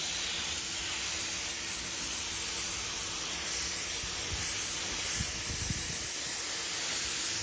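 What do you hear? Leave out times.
Gravity-feed compressed-air spray gun hissing steadily as it sprays primer onto car bodywork.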